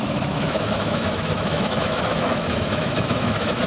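Hydrodemolition robot blasting unsound concrete off a bridge deck with 10,000 psi water jets: a loud, steady din of the little jets hitting the concrete, with heavy machinery running beneath it.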